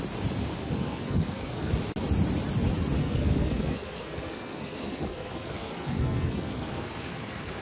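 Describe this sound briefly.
Heavy rainstorm.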